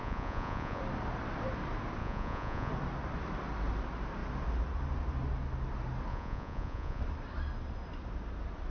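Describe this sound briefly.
Steady city street traffic.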